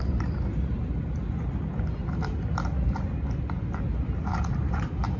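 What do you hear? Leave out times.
Two cats eating from stainless steel bowls: irregular chewing and crunching clicks, over a steady low background hum.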